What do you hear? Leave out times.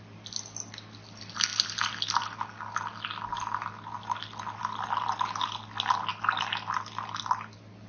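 Water poured in a thin stream into a small glass pitcher onto rolled Dongding oolong tea leaves, splashing and trickling.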